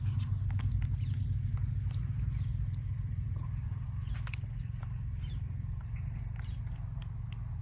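Fingers squishing and smearing thick, wet masala paste onto raw fish steaks: small sticky squelches and clicks, over a steady low hum and a thin, steady high insect-like buzz.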